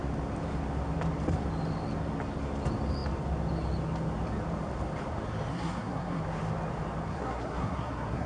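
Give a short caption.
Steady low hum of a distant motor running, holding a few steady low tones.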